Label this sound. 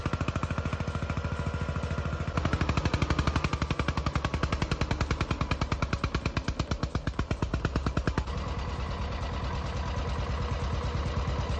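tractor engine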